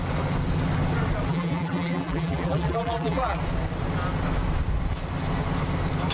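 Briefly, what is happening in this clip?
Engine of a chopped, lowered custom car running at low speed, pulling gently as the car creeps over kerb ramps, with a steady low rumble that swells a couple of times.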